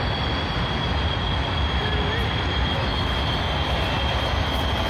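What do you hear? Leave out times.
Steady low rumble of city background noise, with a faint steady high whine.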